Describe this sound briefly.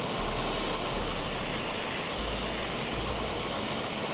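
Handheld gas torch burning with a steady roaring hiss as its flame heats a copper fitting on a steel tank for soldering.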